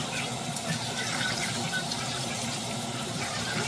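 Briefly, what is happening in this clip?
Kitchen faucet running steadily into a plastic bowl in a stainless steel sink, with small splashes as raw fish are rinsed by hand.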